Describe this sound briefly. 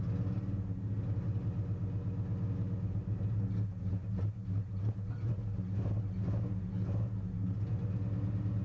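AMC 360 V8 of a 1981 Jeep J10 running steadily just after a cold start in freezing weather, heard from inside the cab; the cold engine won't yet idle on its own.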